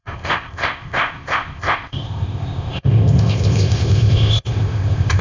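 Personal blender grinding whole spices for biryani masala in five quick pulses. After a couple of seconds this gives way to sliced onions sizzling as they fry in hot oil.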